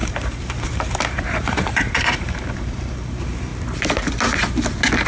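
Scattered light clicks and rustles of a kitten rummaging in a cardboard delivery box among packing paper and food cans, with a few sharper clicks near the end.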